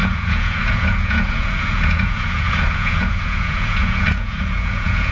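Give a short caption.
Steady low rumble of the trailer's tyres rolling on the road surface, with wind buffeting the microphone, heard from a camera on the side bumper of a wide low-bed trailer under tow.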